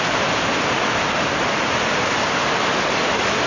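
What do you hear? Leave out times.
Steady, even rushing of ocean surf breaking on a rocky shore.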